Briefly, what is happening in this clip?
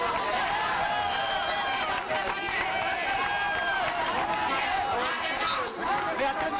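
Crowd of volleyball spectators and players shouting and cheering, many voices overlapping at a steady level.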